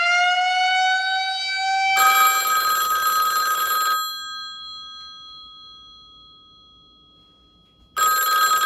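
A siren winds up, its wail rising in pitch. It gives way to a rotary desk telephone's bell ringing, one long ring that dies away slowly, then a second ring starting near the end.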